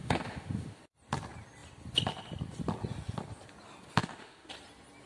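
A basketball bouncing on a hard outdoor court: a string of sharp thuds at uneven intervals, mixed with footsteps.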